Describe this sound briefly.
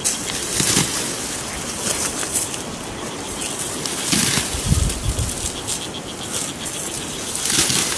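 Dry wheat stalks rustling and swishing as the crop is handled during the harvest, in irregular strokes.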